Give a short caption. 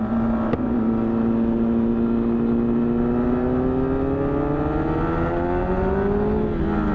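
Sport motorcycle engine pulling under load while riding, its pitch climbing slowly through each gear.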